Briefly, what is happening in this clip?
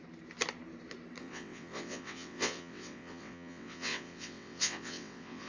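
Resealable plastic snack pouch being handled and pulled open: scattered crinkles and clicks.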